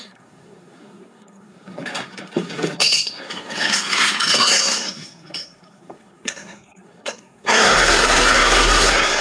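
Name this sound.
power saw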